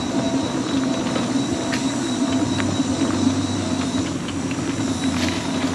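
Electric mobility scooter driving along, its motor and wheels humming steadily, with a few faint ticks and clicks near the end.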